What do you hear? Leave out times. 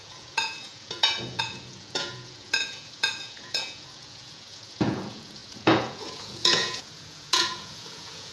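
Metal spoon knocking and scraping against a plate and an aluminium pot as diced watermelon rind is pushed into hot oil and stirred: about fifteen sharp, irregular clacks.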